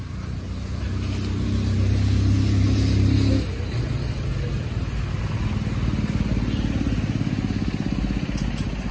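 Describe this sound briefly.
Low rumble of passing motor vehicles, with a person's voice at times.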